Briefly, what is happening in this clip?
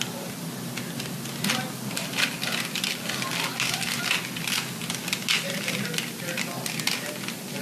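A 3x3 Rubik's cube being turned by hand.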